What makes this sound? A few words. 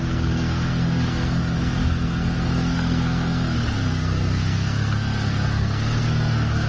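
motorboat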